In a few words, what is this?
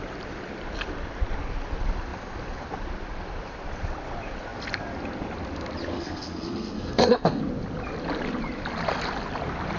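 water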